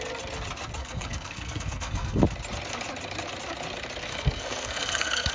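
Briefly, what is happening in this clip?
An old cast-iron scroll saw cutting wood, its blade and mechanism clattering in a fast, even rhythm, over the steady running of a hit-and-miss engine.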